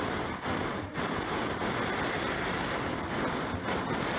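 Hot air balloon propane burner firing in a long, steady roar overhead, with two brief dips about a second in.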